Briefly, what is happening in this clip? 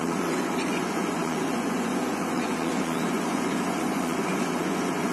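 Tata Hitachi EX110 Super excavator's diesel engine running steadily at an even speed.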